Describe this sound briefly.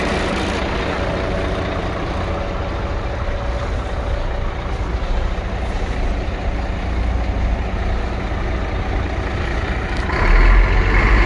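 Scania P114 dump truck's 11-litre six-cylinder diesel engine idling steadily.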